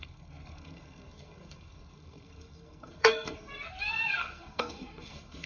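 A wooden spatula stirs sliced coconut, onions and masala frying in a clay pot, with a faint sizzle underneath. A sharp knock about two and a half seconds in is the loudest sound, followed by a short pitched sound that rises and falls, then a few lighter knocks.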